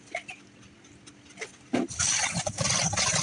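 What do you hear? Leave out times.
A few isolated taps and clicks against a stainless steel bowl.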